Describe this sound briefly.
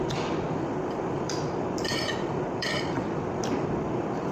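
Metal fork clinking against a ceramic plate: several sharp, separate clinks.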